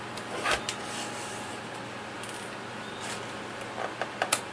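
Handling of a laptop LCD panel as it is worked out of the lid: a short scrape with clicks about half a second in, then a quick run of sharp clicks near the end, over a steady low hum.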